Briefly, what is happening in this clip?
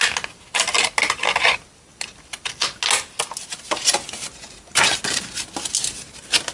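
Craft scissors snipping through patterned paper in runs of short cuts with brief pauses, the paper rustling as it is handled. The scissors are decorative-edge scissors cutting a wavy edge.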